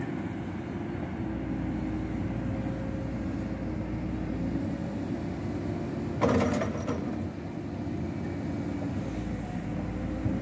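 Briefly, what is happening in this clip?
Cat 312D L tracked excavator's diesel engine running steadily under hydraulic working load as the boom, arm and bucket move, with a few sharp knocks.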